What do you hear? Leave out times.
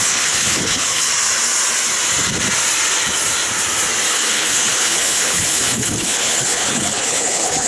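Steam locomotive starting away slowly with its cylinder drain cocks open: a loud steady hiss of escaping steam.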